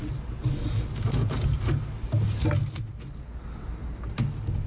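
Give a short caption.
Brittle plastic loom on a Jeep wiring harness crackling and rustling as it is broken and peeled away by hand: irregular crinkling and snapping over a low rumble that drops out a few times. The plastic has gone brittle from engine heat and is crumbling.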